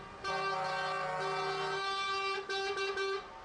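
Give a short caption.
Semi-truck air horns honking in long held blasts, several pitches sounding together as a chord.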